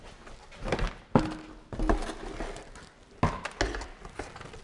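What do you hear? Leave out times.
Plastic engine undertray of a VW Golf Mk7 being unfastened and taken down by hand: an irregular string of knocks, clicks and plastic rattles.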